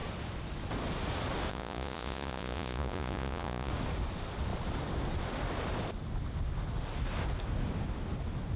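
Ocean surf washing on the beach with strong wind buffeting the microphone, a loud, steady, deep rushing noise.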